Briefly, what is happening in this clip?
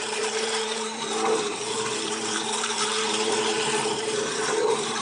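Stick blender running steadily in raw soap batter, blending it to trace.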